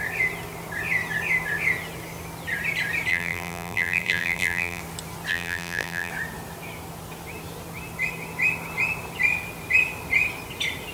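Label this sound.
bird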